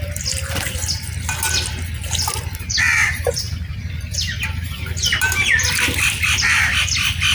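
Small caged pet parrots chirping and squawking in many quick, high calls, one louder squawk about two and a half seconds in, while water is poured into their cage dish.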